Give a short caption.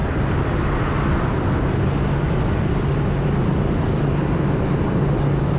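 Steady engine hum and road and wind rush from a vehicle moving along a city street.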